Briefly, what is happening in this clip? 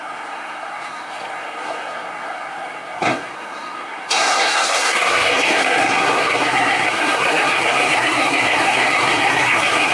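A car door thumps shut.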